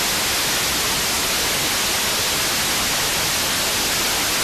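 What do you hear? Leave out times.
75-tonne-class kerosene and liquid-oxygen rocket engine firing steadily on a test stand during a hot-fire test: a loud, constant rushing hiss with no change in level.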